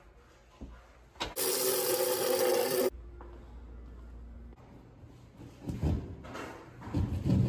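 Hand-tool work on plumbing fixtures: scraping and rubbing strokes that build into a run of loud, rhythmic strokes near the end, where a screwdriver is at work. About one and a half seconds in, a loud rushing hiss lasts about a second and a half and cuts off suddenly.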